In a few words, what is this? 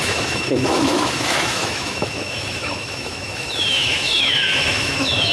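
animal call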